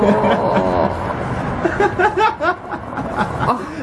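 A person laughing in short, quickly repeated bursts, starting about halfway through, after a drawn-out voiced sound at the start.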